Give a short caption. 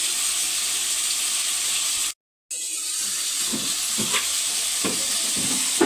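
Chopped vegetables sizzling as they fry in oil in an iron kadhai, a steady hiss.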